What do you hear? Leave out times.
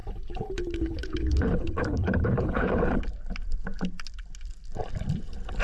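Underwater water noise heard through a diving camera's housing as a freediver swims: steady water rushing and gurgling.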